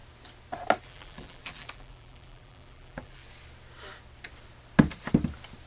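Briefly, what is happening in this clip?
Metal parts of a Carter RBS one-barrel carburetor clinking and knocking as it is handled and taken apart: a few light clicks.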